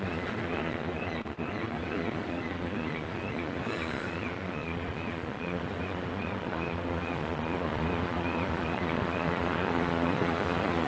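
Wind through street trees over steady city street noise, swelling over the last few seconds as a van and a car drive by. A short high chirp repeats about twice a second throughout.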